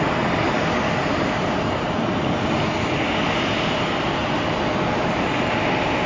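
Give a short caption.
Steady jet engine noise from a Boeing 737 rolling along the runway, heard at a distance as an even rushing sound.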